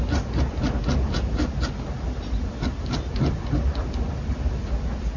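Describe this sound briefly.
Stainless steel Kakimori dip nib scratching short strokes on cold-pressed watercolour paper: a quick, irregular run of faint ticks as cross-hatched lines are drawn.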